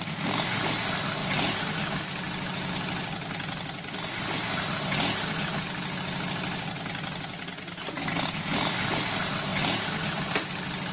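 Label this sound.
motorcycle engine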